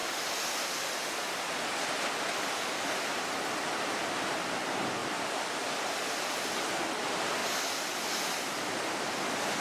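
Category 4 hurricane eyewall wind and wind-driven rain: a loud, steady rushing noise that swells with gusts about half a second in and again near the end.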